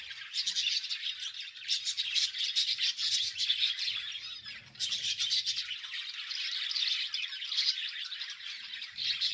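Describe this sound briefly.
Flock of budgerigars chattering and chirping continuously, a dense overlapping warble of fast, high-pitched chirps from many birds.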